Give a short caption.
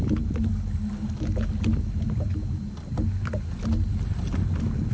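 Sea-Doo jet ski engine idling with a low, steady hum that rises and falls a little, and scattered light clicks and slaps of water against the hull.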